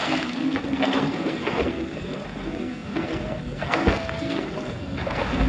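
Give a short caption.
Pool water lapping and splashing against a camera sitting at the water line, in irregular rushing washes as the ripples from a swimmer's strokes reach it.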